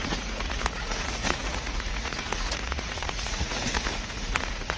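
Rain falling: a steady hiss with scattered sharp ticks of drops striking hard surfaces, over a low rumble.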